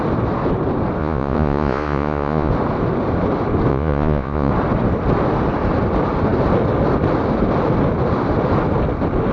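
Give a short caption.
Steady wind noise buffeting the microphone of a motorcycle-mounted camera at road speed, mixed with the motorcycle's running and road noise.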